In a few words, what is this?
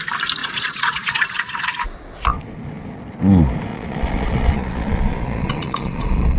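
camp stove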